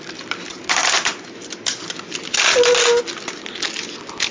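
Hard plastic parts of a large Transformers robot toy clicking and clattering as its limbs are swung and snapped into place, with two louder bursts of rattling, about a second in and near three seconds.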